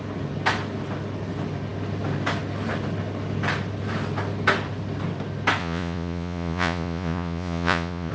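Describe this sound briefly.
Indesit IDC8T3 condenser tumble dryer running mid-cycle: a steady low hum from its motor and fan.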